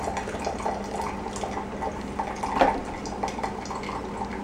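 Hot water from a gooseneck kettle poured into the paper filter of a Bee House ceramic pour-over dripper, trickling and dripping into a glass carafe below: rinsing and preheating the filter and brewer. About three seconds in there is a single clunk as the kettle is set down on its base.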